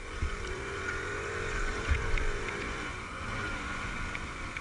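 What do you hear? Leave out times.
Dirt bike engine running, its pitch rising and falling as the throttle changes, heard through a helmet-mounted camera with wind buffeting the microphone. A couple of low thumps stand out.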